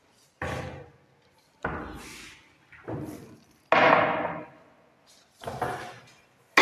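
Laminated wardrobe and loft cupboard shutters being opened and shut by hand: about seven sharp knocks and bangs of the wooden doors against the frame, each echoing briefly in the bare room.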